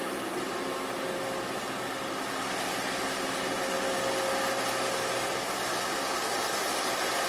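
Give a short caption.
Steady rush of ocean surf breaking on a sandy beach, slowly swelling and easing.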